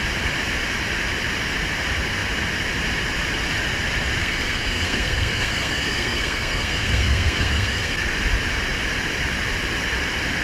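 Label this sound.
river rapids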